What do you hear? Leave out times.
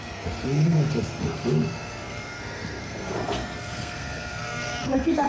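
Corded electric hair clipper buzzing steadily as it cuts a baby's hair down to the scalp.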